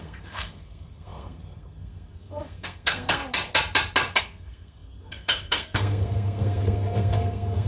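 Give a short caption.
Bricklaying trowel scraping and tapping on wet mortar and hollow clay bricks.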